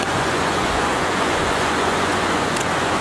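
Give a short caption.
Shoshone River whitewater rushing over rocks in fast rapids: a steady, even rush of water.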